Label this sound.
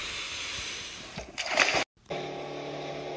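hiss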